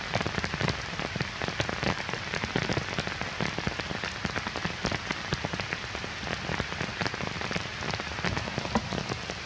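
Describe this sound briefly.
Heavy rain falling steadily, a dense hiss of countless drop impacts that does not let up.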